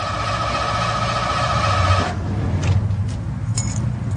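Pickup truck's starter motor cranking the engine, which does not fire because the Chapman anti-theft system has cut out the ignition. The steady starter whine stops about two seconds in, followed by a few light clicks.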